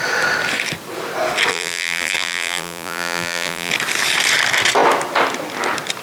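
Pages of a Bible being turned by hand: faint papery rustling in a few short spells.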